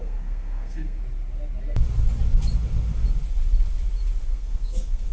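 Old bus running on the road, heard from inside the cabin as a steady low rumble of engine and road noise; a sharp knock about two seconds in, after which the rumble grows louder.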